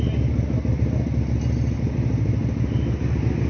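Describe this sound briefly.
A 250 cc V-twin cruiser motorcycle idling steadily through its stock exhaust.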